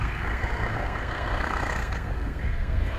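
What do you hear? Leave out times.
Street traffic: motor vehicles running by with a steady low rumble.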